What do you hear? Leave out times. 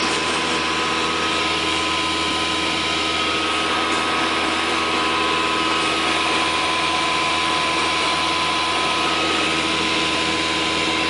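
Steady whirring running noise from a CNC wood router, with a few thin steady whines over it, while its head is jogged into position to set the workpiece origin.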